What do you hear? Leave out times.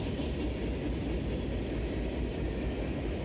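A Norfolk Southern mixed manifest freight train's cars rolling past: a steady rumble of steel wheels on the rails, with no locomotive in earshot.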